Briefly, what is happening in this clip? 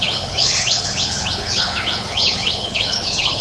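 Outdoor ambience of many birds and insects chirping rapidly and without pause, with a short, quick trill of repeated notes from a bird a few times.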